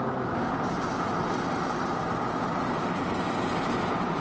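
Steady road and wind noise inside a car driving fast. A steady hum carried over from before stops about half a second in.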